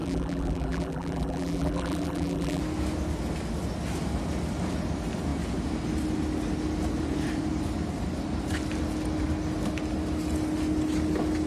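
Steady low rumble with a constant mechanical hum, a few faint knocks here and there.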